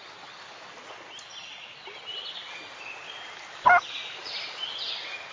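A duck quacking once, short and loud, about three and a half seconds in, over a faint background with soft high chirps.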